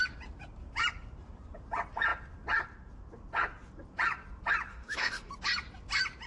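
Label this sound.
dog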